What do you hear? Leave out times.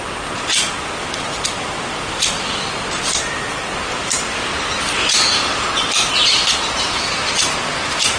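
Metal palette knife dabbing and scraping acrylic paint onto a stretched canvas.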